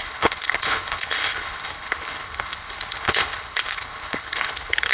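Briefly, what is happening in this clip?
Knife carving a wooden stick by hand: a series of short, sharp cuts and scrapes of the blade through the wood, irregularly spaced.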